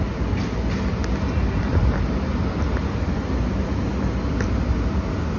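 Outdoor city street background: a steady low rumble of road traffic, with no single event standing out.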